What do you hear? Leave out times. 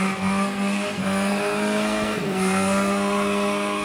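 Lifted Toyota pickup's 22R four-cylinder engine held at high revs during a burnout, with tyres squealing against the road.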